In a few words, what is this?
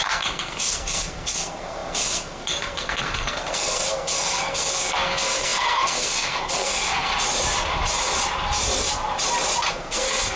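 spray can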